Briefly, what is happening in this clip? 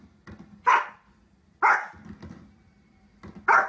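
Small fluffy dog barking: a few faint sounds.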